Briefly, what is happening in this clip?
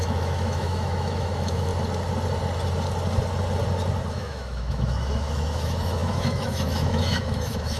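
A 200-horsepower Caterpillar crawler bulldozer's diesel engine running hard as the dozer pushes into trees and brush.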